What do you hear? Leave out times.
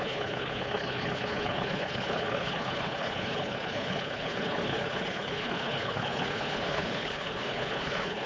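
Toyota RAV4 running steadily as it drives along a grass field track, a low engine hum under road and tyre noise.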